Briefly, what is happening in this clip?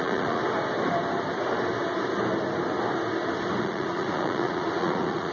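Steady, even machinery noise in a Liberty ship's engine room, with its 2,500-horsepower triple-expansion steam engine turning slowly at about 30 rpm and the oil-fired boiler lit.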